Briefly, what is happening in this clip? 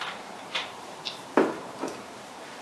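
A few light clicks and knocks of glassware and bottles.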